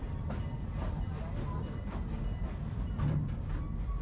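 Serengeti Express park train rolling along its track, heard from aboard: a steady rumble with faint scattered clicks from the wheels on the rails.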